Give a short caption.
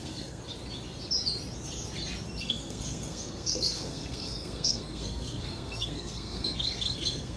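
Small songbirds chirping and twittering in short, quick bursts, on and off.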